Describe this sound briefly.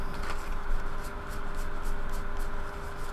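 Trading cards and foil card-pack wrappers being handled: rustling and crinkling.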